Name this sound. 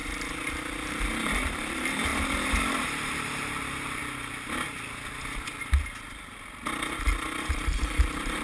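motorcycle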